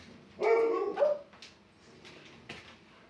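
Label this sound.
dog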